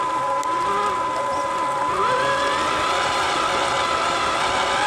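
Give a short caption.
Electric drive of a Tamiya TXT-1 radio-controlled monster truck running, heard up close from on board: a steady high whine, with a motor pitch that slides up and down as it drives.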